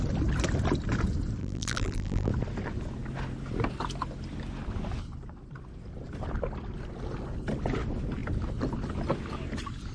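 Wind on the microphone and water against a jet ski's hull on the open sea, with a low steady engine hum underneath and scattered knocks and splashes.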